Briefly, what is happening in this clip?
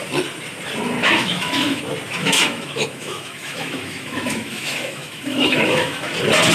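A group of piglets grunting in short, scattered grunts.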